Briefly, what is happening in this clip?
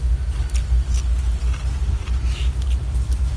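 Steady low rumble throughout.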